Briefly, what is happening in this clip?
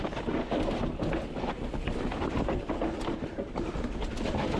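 Mountain bike riding down a rough dirt trail: tyres rumbling over the ground and the bike rattling, with frequent knocks over bumps.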